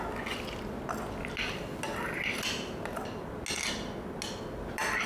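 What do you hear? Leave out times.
Steel spoon scraping and clinking against a glass bowl and a pressure cooker while soaked urad dal is spooned into the cooker: irregular short clinks and scrapes, a dozen or more.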